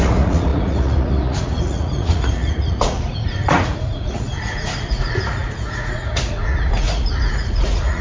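Crows cawing a few times, the loudest call about three seconds in, with faint repeated chirps of small birds.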